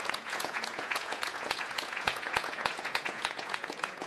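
Audience applauding, many hands clapping in a dense, irregular patter.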